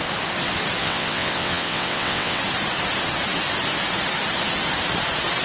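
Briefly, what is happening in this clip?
Waterfall on the Sand River, whitewater cascading over rock ledges: a steady rush of water.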